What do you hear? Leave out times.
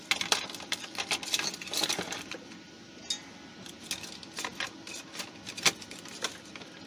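Small clicks and clatters of a Stylophone's plastic case and circuit board being handled and screwed back together with a small screwdriver.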